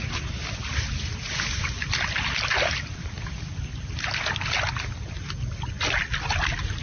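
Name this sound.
water splash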